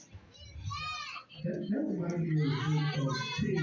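Spectators' voices at ringside: a child's high shout about a second in, then a long, held low voice from about halfway.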